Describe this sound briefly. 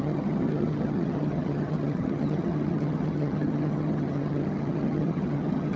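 Steady engine and airframe rumble heard inside the cabin of an Airbus A320 taxiing on the ground after landing, its engines at idle.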